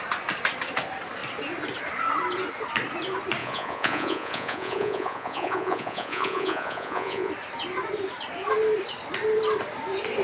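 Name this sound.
pigeon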